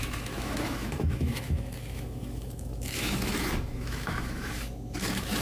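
Wooden stir stick pushed through a bucket of frozen paint, which crunches like ice: three dull knocks about one and a half seconds in, then two longer crunching scrapes.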